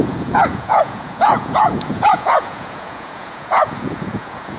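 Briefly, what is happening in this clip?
Dog barking in short runs.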